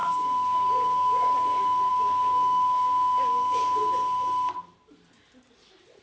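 A steady single-pitch television test-card beep, the tone that goes with colour bars, cutting off suddenly about four and a half seconds in. Faint voices can be heard beneath it.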